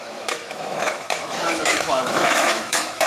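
Skateboard wheels rolling over rough pavement, a steady rumble broken by repeated sharp clicks as they cross cracks, with one louder clack about three seconds in.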